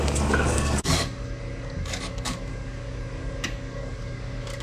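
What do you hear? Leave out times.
Milking machine running on a cow.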